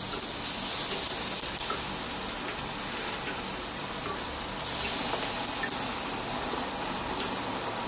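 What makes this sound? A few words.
frying oil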